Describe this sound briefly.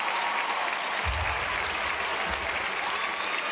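Large arena audience applauding steadily.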